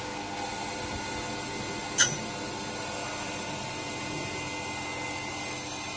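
Mini CNC wood lathe running steadily, its spindle motor giving a constant whine while the tool cuts the spinning wooden workpiece. A sharp click comes about two seconds in and another near the end.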